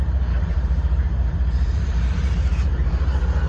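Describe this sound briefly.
A CSX freight train led by a GE ES44AH diesel-electric locomotive approaches and passes close by. The diesel's deep rumble builds and is loudest as the locomotive goes past.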